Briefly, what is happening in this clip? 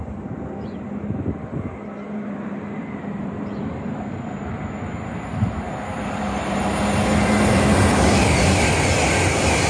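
A train approaching and passing through the station.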